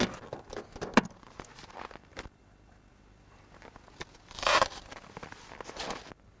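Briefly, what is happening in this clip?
Scattered clicks, knocks and rustling as a car battery and its cables are handled on a plastic pulk sled in snow.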